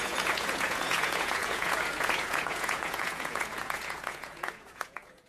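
Crowd applauding, a dense patter of many hands clapping that fades out about five seconds in.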